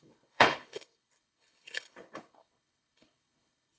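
Pages of a large softcover book being turned by hand: one loud paper swish about half a second in, then a few quieter rustles of paper a little later.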